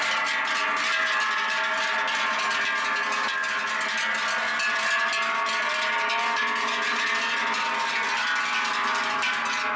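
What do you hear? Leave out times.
Many large Swiss cowbells clanging together, worn by a herd of cows walking past, so that their ringing tones overlap into a continuous jangle.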